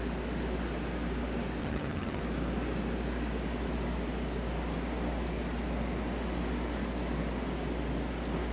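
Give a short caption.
Steady rush of an aquarium's water circulation and aeration, a continuous hiss with faint fine crackling, over a constant low pump hum.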